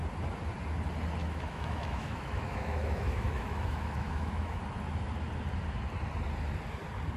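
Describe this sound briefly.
Steady road traffic noise from cars passing on a multi-lane road.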